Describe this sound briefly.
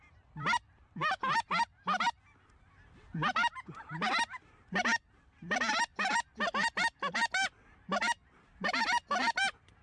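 Geese honking.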